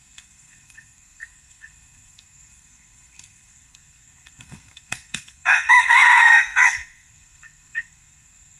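Red junglefowl rooster crowing once, about six seconds in: a loud crow lasting just over a second, preceded by a few sharp claps.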